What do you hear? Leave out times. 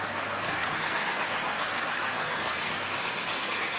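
Tractor-driven PTO chaff cutter running steadily as dry fodder is fed into it: a continuous loud mechanical whir and rush from the cutter blades and blower over the tractor's engine.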